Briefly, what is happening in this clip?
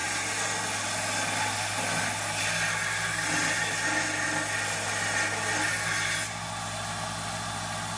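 Bench grinder running with a steady motor hum while a welded steel part is held to the wheel, the grinding noise carrying on in long spells with a few short breaks where the work is lifted off. The weld is being ground down and cleaned up.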